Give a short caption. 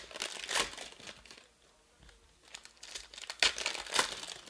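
Foil wrappers of Panini Prizm baseball card packs crinkling and tearing as the packs are ripped open.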